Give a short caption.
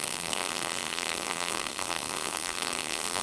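Short-circuit MIG welding arc on 14-gauge sheet metal, with the wire feed speed turned down to 160 inches a minute: a steady, even crackle, the sign of good, stable short-circuiting transfer.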